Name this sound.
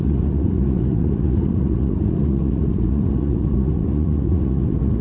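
jet engine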